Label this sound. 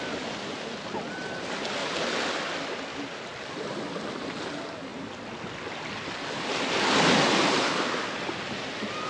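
sea waves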